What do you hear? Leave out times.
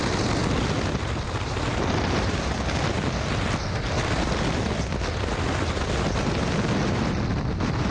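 Loud, steady wind buffeting on a motorcycle-mounted camera's microphone at highway speed, with the motorcycle's engine and road noise underneath.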